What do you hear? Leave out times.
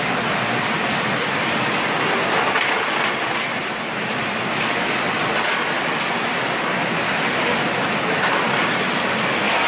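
Steady, loud hiss and hum of bottle production machinery running, with no clear rhythm.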